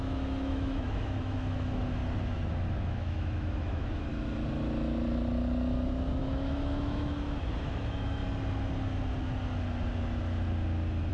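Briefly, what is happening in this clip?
Triumph Tiger 900 Rally Pro's three-cylinder engine heard from the bike while riding, its note rising and falling repeatedly with the throttle through a series of bends, over a steady rush.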